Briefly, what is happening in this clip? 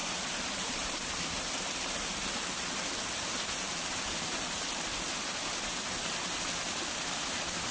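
Small waterfall of thin streams spilling down a rock face: a steady, even rush of falling water.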